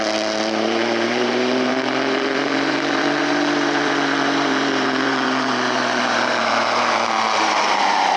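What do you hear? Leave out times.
Altered diesel semi truck pulling a weight-transfer sled at full throttle.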